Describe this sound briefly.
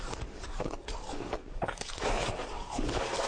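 Crushed ice crunching between the teeth as it is chewed, a quick run of crisp crunches.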